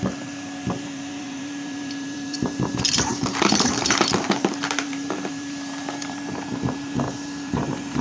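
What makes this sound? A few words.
vacuum cleaner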